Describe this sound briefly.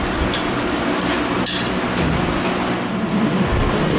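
Sharp metallic clinks, three of them, as an aluminum air cleaner assembly is handled and lifted off a race engine's carburetor, over a steady low hum.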